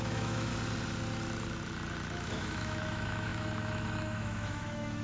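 Exmark Lazer Z zero-turn mower running steadily with its blades engaged, cutting grass; the engine hum eases slightly as it moves off and firms up again near the end.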